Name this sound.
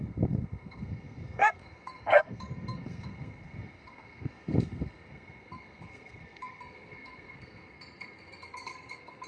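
animal bell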